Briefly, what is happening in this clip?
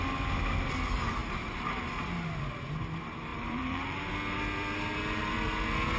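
Yamaha snowmobile engine running under way, heard from the rider's seat.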